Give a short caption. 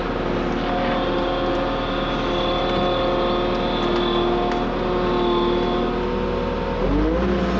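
Skid steer loader engine running steadily.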